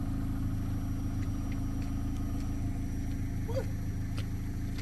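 Pickup truck engine idling steadily, an even low hum with no revving.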